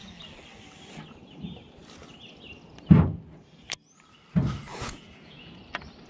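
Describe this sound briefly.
Small birds chirping over quiet outdoor ambience, with a few sudden knocks and thumps.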